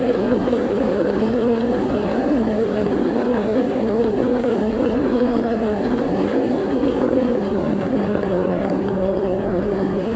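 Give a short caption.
Airflow of a hang glider in flight rushing over a wing-mounted camera: loud, steady wind noise with a low hum that wavers slightly in pitch.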